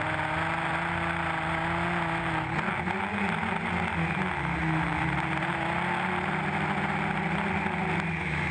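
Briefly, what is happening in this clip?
Quadcopter's electric motors and propellers buzzing loudly close to the onboard camera. The pitch wavers up and down several times as the drone manoeuvres.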